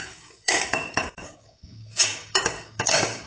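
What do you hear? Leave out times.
A steel spoon scraping and knocking against the inside of a stainless-steel mixer-grinder jar, with clinks against a glass bowl, as crumbly ground peanut mixture is tipped out.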